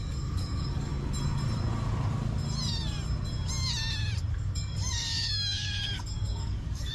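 Kitten meowing about four times, the longest call about five seconds in, over a steady low rumble.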